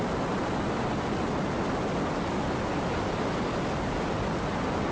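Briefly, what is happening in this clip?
Heavy rain and wind making a loud, steady, dull roar, with no single drops, gusts or thunder standing out.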